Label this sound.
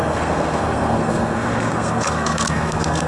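engine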